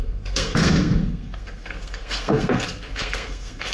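A panelled front door swinging shut with a heavy thud about a second in, followed by a couple of sharp knocks and a few lighter clicks.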